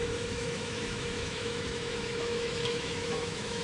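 Aromatics and soy and oyster sauce sizzling in hot butter and oil in a stainless steel pot, a steady frying hiss, with a steady hum underneath.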